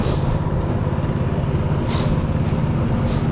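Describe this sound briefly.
Motor boat engine running steadily at cruising speed, a constant loud drone with three brief hisses over it.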